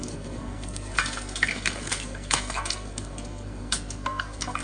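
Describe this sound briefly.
Rainbow lorikeet bathing in a ceramic dish of water: splashing, with many sharp clinks and knocks against the dish, over a steady low hum.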